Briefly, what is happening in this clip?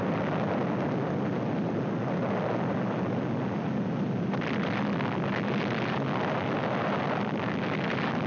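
Loud, continuous roar of the Trinity atomic bomb explosion, the sustained rumble that follows the detonation, going on steadily with no let-up and shifting a little in tone a few times.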